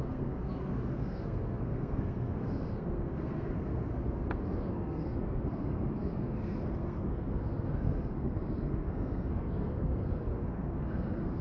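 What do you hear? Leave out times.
Outdoor urban background: a steady low rumble.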